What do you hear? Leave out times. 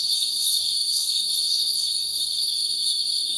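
Many Japanese wind bells (fūrin) tinkling irregularly in the breeze, over a steady high-pitched drone of insects.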